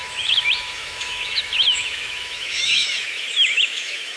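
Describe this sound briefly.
Many birds chirping and calling over one another in quick short notes.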